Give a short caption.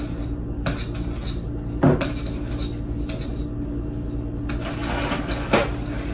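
A metal spoon scraping and clinking against a glass mixing bowl as stiff cookie dough is mashed and stirred by hand, creaming the butter without a mixer. The clinks come at irregular moments.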